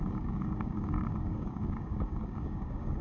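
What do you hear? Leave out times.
Wind rushing over the microphone of a bicycle-mounted camera on a moving road bike, with a steady low rumble from the tyres and mount on a concrete road. There are a few sharp clicks along the way.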